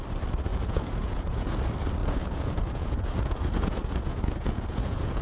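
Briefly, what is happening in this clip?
Car driving at speed, heard from a rear-mounted GoPro: steady wind buffeting on the microphone over road and vehicle noise, with no distinct engine note or events.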